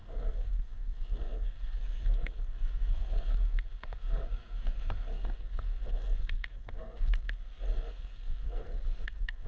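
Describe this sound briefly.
Downhill mountain bike riding fast over a dirt trail: heavy wind buffeting and rumble on the rider's camera, with tyres on dirt and frequent sharp clicks and rattles from the bike over bumps.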